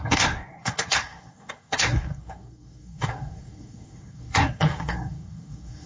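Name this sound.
camping stove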